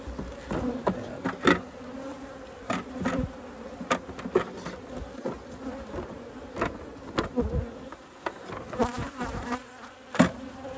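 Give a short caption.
A colony of honey bees humming steadily in an opened hive.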